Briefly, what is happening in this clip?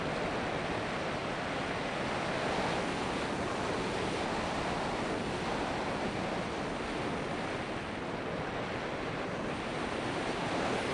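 Steady rush of wind noise from air streaming over the microphone of a HawKeye Firefly Q6 action camera on the nose of an unpowered Breta Models Starlite slope glider in flight. It swells and eases slightly but never stops.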